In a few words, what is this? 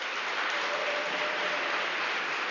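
applause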